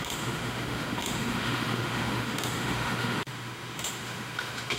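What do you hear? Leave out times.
Computer keyboard typing: scattered light key clicks over a faint steady hum.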